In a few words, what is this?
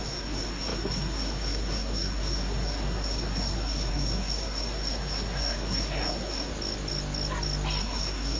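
cricket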